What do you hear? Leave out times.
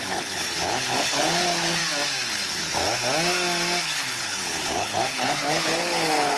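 Stihl MS 250 two-stroke chainsaw running at high revs while cutting through a fallen tree trunk. Its pitch dips and recovers over and over as the chain bites into the wood.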